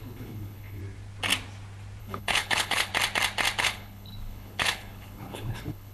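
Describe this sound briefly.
Camera shutters clicking while a group photo is taken.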